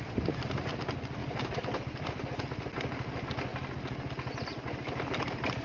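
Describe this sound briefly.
Motorcycle engine running steadily while riding along a rough dirt road, with scattered knocks and rattles from the bumps.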